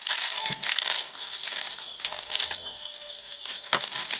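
Banana leaves rustling and crinkling in irregular handfuls as they are crumpled and pressed into the open ends of green bamboo tubes to seal them for roasting.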